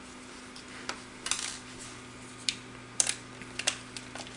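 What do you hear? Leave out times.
Scattered light clicks and taps as a screwdriver backs out the small screws that hold the LCD hinges and the plastic case of a Dell Latitude D420 laptop is handled, over a steady low hum.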